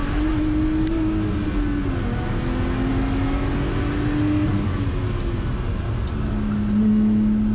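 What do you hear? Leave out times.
Supercharged 3.5-litre V6 of a Lotus Exige 350 Sport, heard from inside the cabin while driven hard: its pitch climbs under acceleration and drops on lifts and downshifts several times over, above steady tyre and wind noise.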